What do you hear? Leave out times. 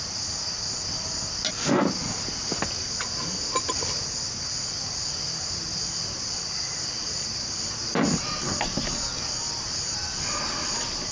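Steady night chorus of crickets, a continuous high pulsing trill. Scattered knocks and clatters cut through it.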